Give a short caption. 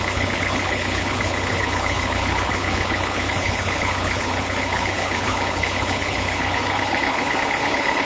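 Sawmill machinery running steadily.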